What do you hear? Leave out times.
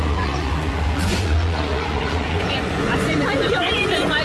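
A motor vehicle's engine running steadily.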